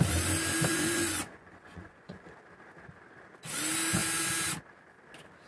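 Cordless drill/driver run in two bursts of about a second each, backing out screws to take down an RV microwave's mounting bracket.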